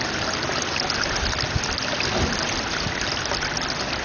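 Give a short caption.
Spring water falling in a thin stream into a pond: a steady splashing trickle with scattered small drips.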